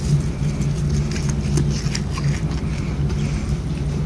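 A goat grazing close up, tearing and chewing grass: a scatter of small crisp rips and clicks, busiest near the middle, over a steady low hum.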